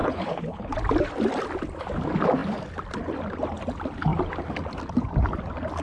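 A kayak being paddled: the paddle splashing and dripping in the water, with water gurgling along the hull and scattered small knocks and clicks.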